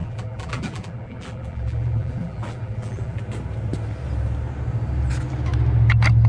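Ford F-150 under-bed spare tire hoist being cranked down with the jack rod: a low grinding hum that grows louder, with scattered metallic clicks and knocks as the cable pays out.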